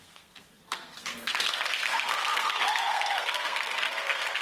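After a short lull, audience applause breaks out about one and a half seconds in, with cheering and whoops over the clapping.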